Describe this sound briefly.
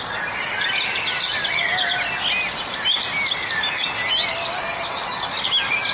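Many birds chirping and calling throughout, their short notes coming thick and fast, over the steady rush of a waterfall.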